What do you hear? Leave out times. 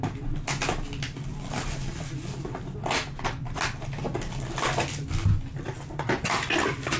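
Plastic and foil wrapping on a trading-card hobby box crinkling and tearing as it is handled and opened, in a string of sharp crackles.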